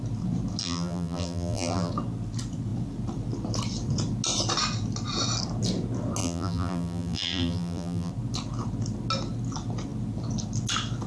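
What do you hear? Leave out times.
Close-miked chewing and mouth sounds of a person eating a chicken and oatmeal dish, with many short sharp clicks and smacks scattered throughout.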